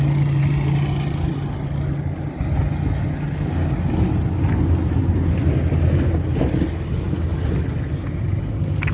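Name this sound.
vehicle engine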